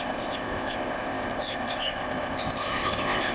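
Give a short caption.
Steady rumble of the receding 12002 Bhopal Shatabdi express, hauled by a WAP-5 electric locomotive, mixed with heavy rain.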